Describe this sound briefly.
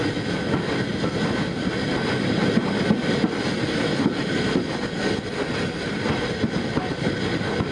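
Small steam tank locomotives moving slowly along a station platform, heard from aboard: continuous rattling and clanking of the engines and their wheels on the rails, with steady high tones throughout.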